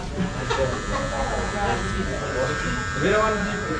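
Cordless electric hair trimmer buzzing steadily as it trims along a sideburn, starting about half a second in.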